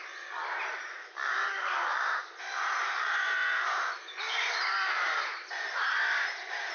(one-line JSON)
{"title": "Mathry, UK - Mabws Bridge Rookery", "date": "2016-07-17 05:30:00", "description": "Recorded at Mabws Bridge Caravan Park using a Zoom H4 & its built in microphones. Weather conditions were good, bright, clear with just a few patches of early morning mist. Recorded around the time the Rooks were waking & before they headed off to the surrounding fields for the day.", "latitude": "51.94", "longitude": "-5.09", "altitude": "76", "timezone": "Europe/London"}